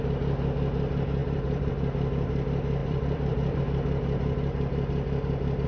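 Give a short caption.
Diesel grain truck engine idling steadily, loud and close, heard from right beside its exhaust.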